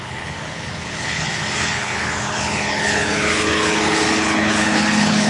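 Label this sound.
ultralight aircraft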